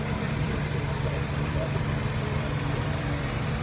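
A steady low hum of a running motor or engine, with faint voices in the background.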